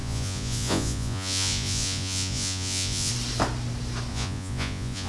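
Marker pen scraping and tapping on a whiteboard as words are written, with a few soft strokes and small ticks.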